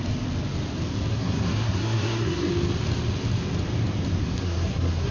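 A steady low mechanical rumble with an even hiss above it.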